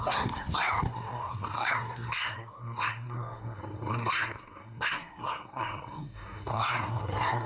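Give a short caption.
Prague Ratter puppies at play, giving many short, high yips and squeals with small barks, over a steady low hum.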